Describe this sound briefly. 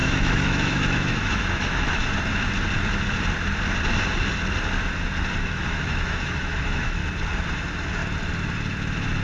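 Harley-Davidson Forty-Eight's air-cooled V-twin running while riding at road speed, with wind noise over the microphone.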